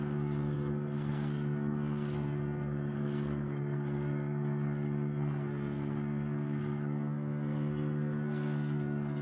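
Boat engine running steadily under way, a constant even drone that holds the same pitch throughout.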